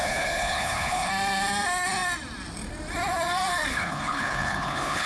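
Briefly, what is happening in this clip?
Thunder Tiger MTA-4 radio-controlled monster truck's .28-size two-stroke nitro glow engine running hard, its pitch climbing and dropping again and again as it accelerates and lets off the throttle.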